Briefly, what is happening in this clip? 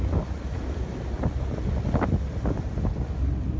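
Wind buffeting the microphone on the deck of a moving boat, with a steady low rumble and the rush of the foaming wake alongside.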